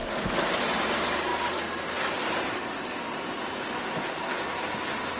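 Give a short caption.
Built-in blower fan of a Gemmy airblown inflatable running with a steady rush of air and a low hum, the nylon fabric rustling as the figure fills and is lifted upright.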